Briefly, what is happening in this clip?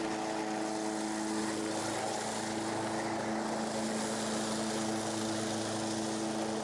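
Honda HR194 push mower's small gas engine running steadily at full throttle while cutting grass.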